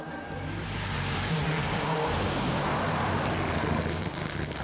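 Rally car engine at full throttle passing close by, with a loud rush of tyre and road noise that builds about a second in and eases near the end.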